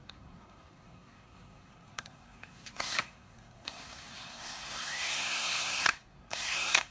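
Hitachi 12V cordless drill with a 13 mm chuck being trigger-tested. About four and a half seconds in, the motor spins up with a rising whine, runs at speed for about a second and stops abruptly on its brake. It is then blipped several times in quick succession, each a short rising whine cut off by the brake, showing that the variable-speed trigger and brake are working.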